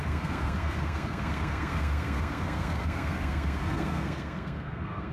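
Steady low rumble of road and engine noise heard inside the cabin of a moving car, with a hiss on top that eases after about four seconds and a brief tick near the end.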